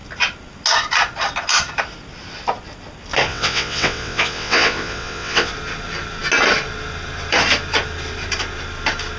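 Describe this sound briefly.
Steel parts and a hand wrench clinking and clanking as a bolt is worked and steel tubes are handled: irregular sharp metallic clicks, some in quick pairs.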